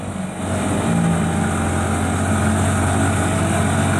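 Motorcycle engine running on the move, picking up about half a second in and then holding a steady note, with wind rush over it.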